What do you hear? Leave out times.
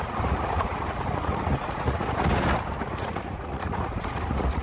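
Wind rushing over the microphone, with tyre and road noise from an electric motorcycle riding along at speed.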